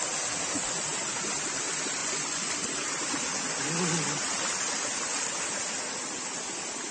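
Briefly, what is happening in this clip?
Steady rushing of a small waterfall and stream pouring over rocks.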